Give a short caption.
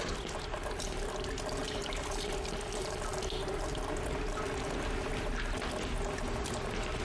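Thick liquid sludge of acid-dissolved remains pouring and dripping from a broken ceiling onto a debris-strewn floor.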